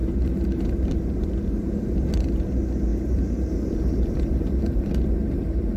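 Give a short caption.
Car driving along a road, heard from inside the cabin: a steady low engine and road rumble with a faint humming tone and a few light ticks.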